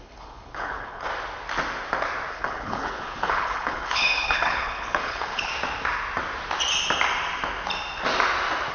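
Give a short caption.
Celluloid-type table tennis ball being struck by bats and bouncing on the table in a rally: many quick sharp clicks, several with a short high ping as the ball bounces.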